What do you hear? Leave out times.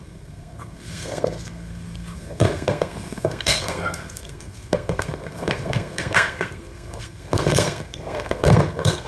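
Tools and a sheet-metal transformer case being handled and set down on a wooden floor: a string of irregular knocks, clacks and clicks.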